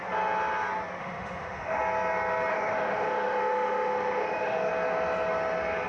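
Sound-system horn of an MTH model ES44AC diesel locomotive: a short blast, then a long blast of about four seconds, several tones at once, over a steady low hum.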